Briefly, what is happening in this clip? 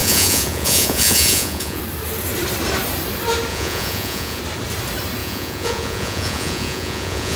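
Freight cars of a mixed manifest train (gondolas, covered hoppers and boxcars) rolling past at close range. The wheels rumble steadily and clack over the rail joints.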